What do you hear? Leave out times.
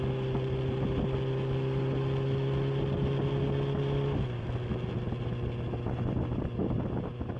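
Inline-four sports motorcycle engine running steadily, its pitch creeping slightly higher.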